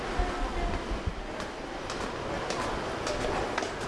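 Rumbling handling and movement noise from a handheld camera carried by someone walking, with faint knocks about twice a second in step with the walking.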